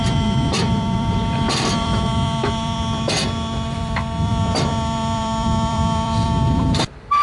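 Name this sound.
launcher rail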